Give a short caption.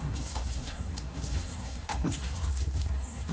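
A hand squishing raw chicken pieces with spices and ginger-garlic paste in a stainless steel bowl: soft wet squelching with a few faint clicks, over a steady low hum.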